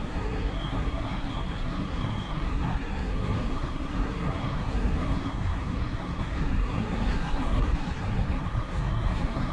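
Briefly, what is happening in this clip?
JR East E501 series electric train with a Toshiba IGBT-VVVF inverter and MT70 traction motors, heard from inside the motor car while powering hard at high speed toward 120 km/h. A steady inverter and motor whine sits over the continuous rumble of wheels on rail.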